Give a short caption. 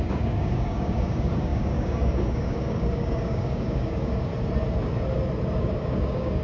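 Tokyo Metro 10000 series subway train running at speed, heard from inside the passenger car.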